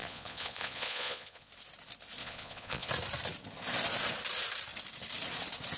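Pine wood bedding pellets pouring from a plastic bag into a plastic litter bin, a gritty rattling hiss that comes in several surges, with the bag's plastic crinkling as it is handled.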